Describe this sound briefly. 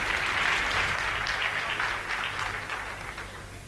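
Theatre audience applauding.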